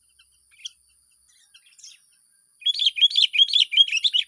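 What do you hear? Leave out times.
Songbird singing in short bursts of rapid, loud chirping.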